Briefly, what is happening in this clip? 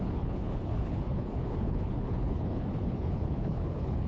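Ocean surf washing and breaking against a rock ledge, a steady rushing noise, with wind buffeting the microphone.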